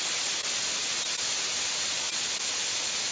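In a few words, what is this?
tyre deflator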